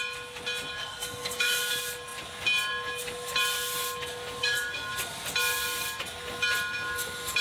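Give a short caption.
Steam locomotive working at low speed.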